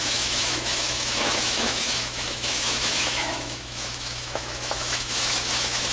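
Rustling and crinkling of a bag as several balls of yarn, all jumbled together, are pulled out of it, with a few sharper crackles along the way.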